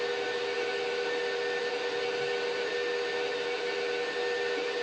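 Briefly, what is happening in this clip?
Anycubic Vyper 3D printer running a print: a steady whir of its cooling fans and motors with a steady hum of a few held tones.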